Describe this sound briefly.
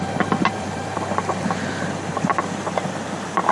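Shallow mountain stream running over a rocky bed, a steady rushing wash.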